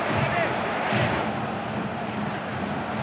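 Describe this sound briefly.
Football stadium crowd: a steady din of many voices from the stands.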